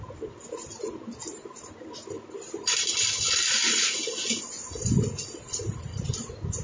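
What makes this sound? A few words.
plastic packet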